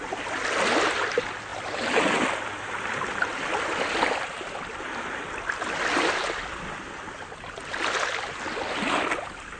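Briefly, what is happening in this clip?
Small waves of a calm sea breaking and washing up onto a pebble beach.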